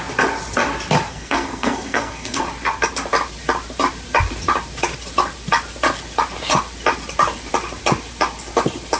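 A steady run of light clicks or taps, about three a second, during play with a toy horse on crumpled tissue paper, with a sharper crackle near the end.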